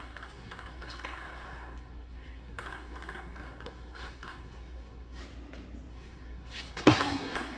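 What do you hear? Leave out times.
Table tennis ball bouncing in two quick runs of small clicks that speed up as it settles, as the ball is bounced before a serve.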